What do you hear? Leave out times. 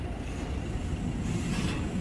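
Steady low rumble of vehicle engines.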